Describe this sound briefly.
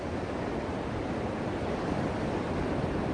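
Ocean surf.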